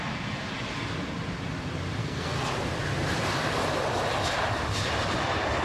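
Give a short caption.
Boeing 737-900's CFM56-7B turbofans at takeoff thrust during the takeoff roll and climb-out.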